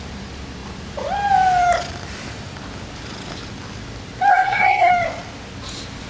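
A domestic cat meowing twice, each meow just under a second long and falling slightly in pitch at its end.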